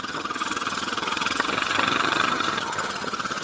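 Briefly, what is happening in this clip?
Off-road motorcycle engine running while riding, heard through a helmet-mounted camera together with a steady rush of wind.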